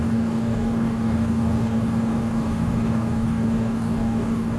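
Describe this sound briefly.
John Deere 4430 tractor's six-cylinder turbo-diesel engine running at a steady working speed while pulling a sprayer at about 5 mph, heard from inside the cab as an even, unchanging drone.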